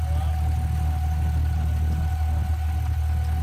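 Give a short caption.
Engine of a wooden abra water taxi running steadily under way, heard from on board: a deep steady drone with a thin steady whine above it.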